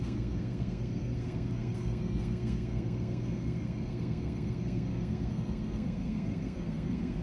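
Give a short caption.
KTX high-speed electric train pulling out of the platform and gathering speed.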